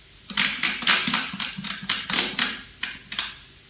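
Thermomix selector dial being turned, clicking quickly and irregularly through its detents as the timer is set.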